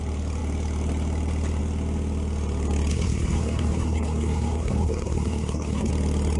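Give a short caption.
Engine of an IH TD-6 crawler dozer running steadily.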